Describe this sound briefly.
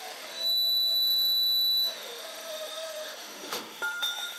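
Portable band saw cutting through steel square tubing.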